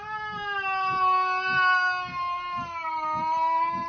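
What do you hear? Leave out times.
A cat yowling.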